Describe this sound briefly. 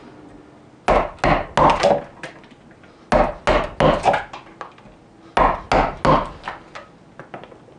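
A mallet striking a wide semicircular gouge into raw birch. The blows come in quick runs of about four to six, with short pauses between, as the gouge chops out the hollow of a wooden cup.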